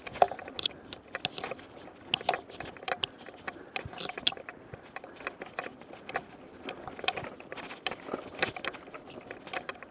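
Mountain bike rattling and clattering over a bumpy grass cart track, picked up by a camera mounted on the bike: many irregular clicks and knocks over a steady rush of tyre and wind noise.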